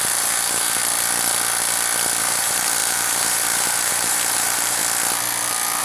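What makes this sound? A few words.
impact driver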